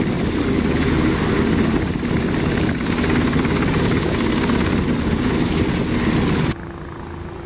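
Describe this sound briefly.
UH-60 Black Hawk helicopters running on the ground with their twin turboshaft engines and main rotors turning: a loud, steady rotor and turbine noise.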